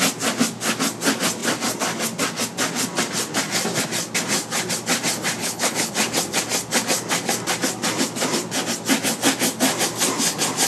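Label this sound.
shoe brush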